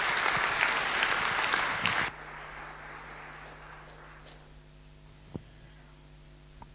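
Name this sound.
applause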